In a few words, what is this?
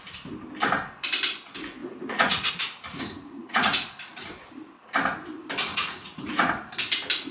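ratchet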